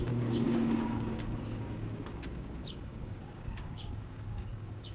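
A motor vehicle engine running with a steady low hum, louder in the first second and a half. Scattered light clicks and faint high chirps sit over it.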